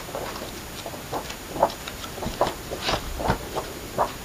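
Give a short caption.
Paper pages of a hardback book flicked through by hand: faint, irregular patter of pages fanning over and ticking against each other.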